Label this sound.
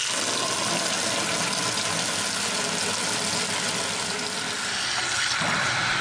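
water filling tub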